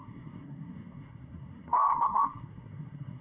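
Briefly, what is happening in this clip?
Zebra dove (perkutut) calling.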